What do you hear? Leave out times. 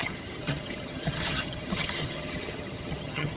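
Small wooden coins being handled on a paper-covered table: scattered light clicks and taps of wood.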